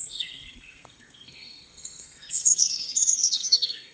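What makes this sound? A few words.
bird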